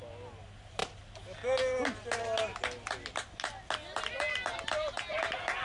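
A single sharp crack of a softball bat meeting the ball about half a second in, followed by shouting and fast, uneven clapping from players and spectators.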